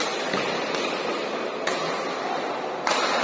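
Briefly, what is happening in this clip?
Badminton rackets striking a shuttlecock in a fast doubles rally.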